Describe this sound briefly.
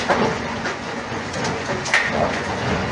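Hailstorm: hail and rain falling hard, a dense steady rush broken by a few sharp knocks of hailstones striking nearby.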